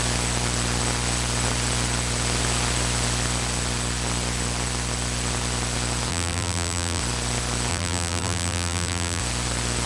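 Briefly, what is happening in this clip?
Steady electrical mains hum and hiss that does not change throughout, the noise of a faulty audio recording.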